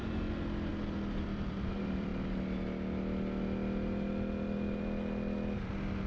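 Ducati Panigale V4 S engine under steady throttle in fourth gear at highway speed, heard from the rider's seat with wind rush underneath. The engine note holds steady and eases down slightly, dipping a little near the end as the throttle is backed off.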